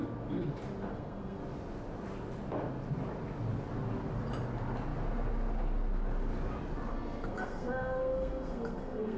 Nijo dori, Kyoto - bar, downtown Kyoto